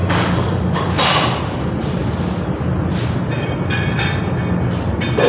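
Plastic bag rustling and scraping of limescale debris in short bursts, loudest about a second in and again near the end, over a steady low hum of plant-room machinery.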